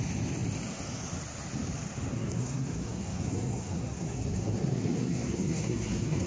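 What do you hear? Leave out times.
Wind buffeting the microphone in a steady low rumble, over small waves washing onto a sandy shore.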